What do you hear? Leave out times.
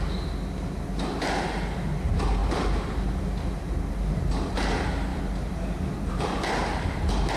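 Squash rally.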